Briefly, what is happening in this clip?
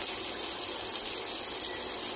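Water pouring steadily from a Toshiba top-loading washing machine's detergent dispenser into the drum as the machine fills. The machine keeps letting water in without cutting off, a fault the owner suspects is in the water level sensor.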